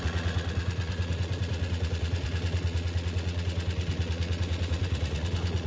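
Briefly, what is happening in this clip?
Small fishing boat's engine running steadily under way, a low hum with an even, rapid pulsing beat.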